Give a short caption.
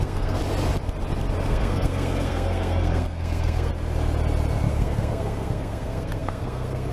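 BMW R 1250 RT's boxer-twin engine running under way, its note shifting a few times with road speed, over a steady hiss of wind and tyres on the wet road.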